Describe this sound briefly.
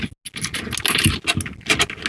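Fingers working a 3D-puzzle rigging piece into its slots on a model ship.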